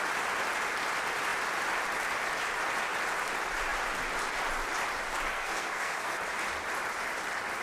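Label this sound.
audience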